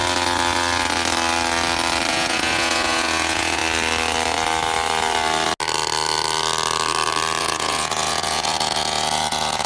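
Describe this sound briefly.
Backpack motorized mist-blower sprayer's small two-stroke engine running steadily as it blows spray over the crop.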